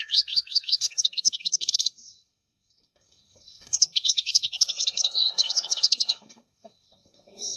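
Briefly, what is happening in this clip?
European goldfinch singing.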